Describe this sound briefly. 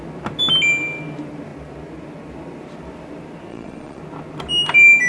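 LG F12B8ND front-loading washing machine's control panel beeping.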